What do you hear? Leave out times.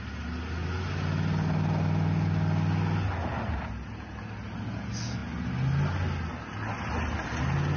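Ford F-150 pickup engine revving in repeated surges, rising and falling as the truck crawls up a rutted, rocky trail.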